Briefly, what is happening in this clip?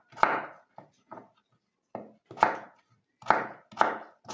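Kitchen knife dicing peeled potatoes on a wooden cutting board.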